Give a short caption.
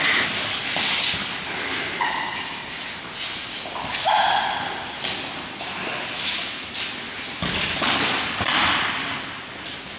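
Futsal ball being kicked and bouncing on a sports-hall floor, with running footsteps and players' shouts, all echoing in the large hall.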